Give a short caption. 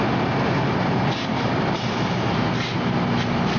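A fire engine's engine running steadily, a low drone under a broad hiss, as it pumps water to the hose line.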